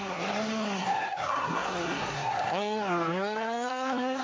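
Ford Escort Mk2 rally car's engine revving hard, the revs dipping and climbing back twice as the car is thrown through a corner, with tyres squealing as it slides sideways.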